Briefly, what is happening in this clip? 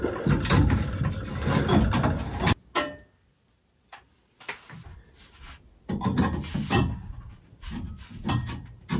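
A mini tubing cutter turned around copper pipe, making an intermittent scraping with small clicks and knocks of metal on metal as the pipe and fittings are handled.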